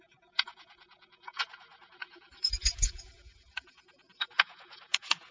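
Broken china plate pieces clicking and clinking as they are set down and shifted around the rim of a mosaic base, with a heavier knock about two and a half seconds in.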